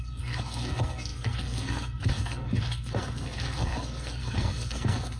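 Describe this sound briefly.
Wooden spoon stirring a thick, creamy noodle-and-chicken mixture in a glass bowl: irregular short wet squelches and light clicks of the spoon.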